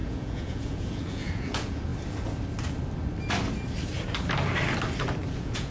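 Tall sliding doors being shoved and yanked along their tracks, a string of knocks and clatters that is busiest in the middle, over a low steady rumble.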